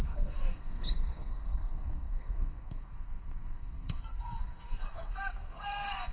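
Wind rumbling on the microphone over distant shouts from football players on the pitch, with one sharp knock about four seconds in.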